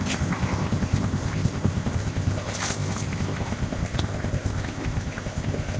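A small engine running steadily, with an even low pulse of about ten beats a second.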